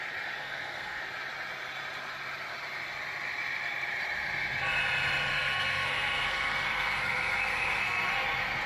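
HO scale model coal train rolling along the track, with a steady rush of wheel and running noise. About four and a half seconds in, the BNSF GEVO diesel locomotive models come past and the sound gets louder, with a steady hum and a few held tones added.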